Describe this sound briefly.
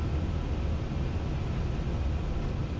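Steady low rumble of cabin noise inside an Airbus A320-family airliner's cockpit while it taxis, from the engines at idle, the airflow and the rolling gear.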